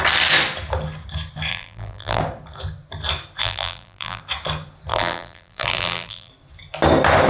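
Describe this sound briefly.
A steel ring spanner working the nuts on the bolts of an aluminium press mould, with irregular metal clinks, scrapes and knocks as the nuts are loosened and the mould is handled and opened.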